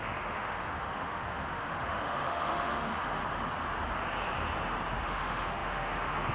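Steady city traffic and road noise with a low rumble, heard from a bicycle rolling along the street.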